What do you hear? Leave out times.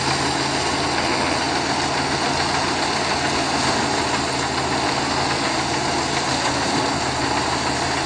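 Rice threshing machine running steadily as sheaves of rice are fed in: a continuous engine drone with a noisy whir from the threshing drum over it.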